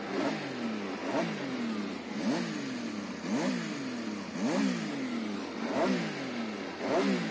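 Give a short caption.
Benelli Tornado Tre 900 RS's three-cylinder engine revved in neutral while stationary.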